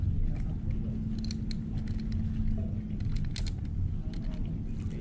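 Light plastic clicks and snaps of a fish-grip tool being handled while unhooking a small fish, in short clusters about one and a half seconds in, near four seconds and at the very end, over a low steady rumble.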